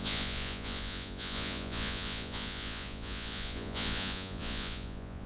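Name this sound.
spray can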